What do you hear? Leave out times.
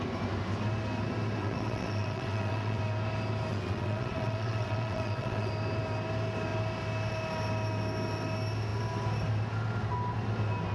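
Caterpillar 963C track loader working under load: its diesel engine runs steadily while wavering whines and squeals from the machine's hydraulics and steel tracks sound over it as it digs into the topsoil and carries the bucket.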